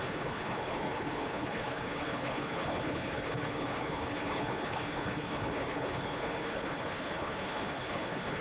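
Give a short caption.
Core-filled snack production line running: the extruder and the forming and cutting rollers make a steady, even mechanical running noise with a few faint steady tones, unchanging throughout.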